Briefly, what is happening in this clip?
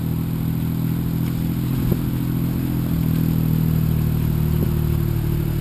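Tuk tuk's engine running steadily while under way, heard from on board.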